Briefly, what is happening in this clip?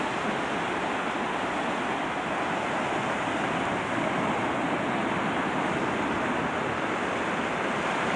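Sea surf washing and breaking over a rocky shore, a steady rushing wash of waves.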